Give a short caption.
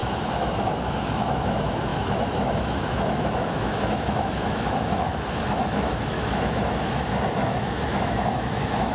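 Train crossing a steel truss railway bridge overhead, heard from below.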